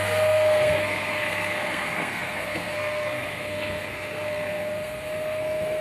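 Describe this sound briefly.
Canister vacuum cleaner running on carpet with a steady whine.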